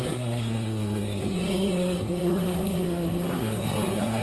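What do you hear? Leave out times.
A dirt-track IMCA Southern SportMod race car's V8 engine running hard, heard from on board the car.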